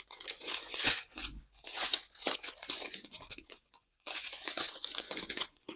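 Small clear plastic zip-lock bags of diamond painting drills crinkling as they are handled and flipped through, in irregular bursts with short pauses about one and a half and three and a half seconds in.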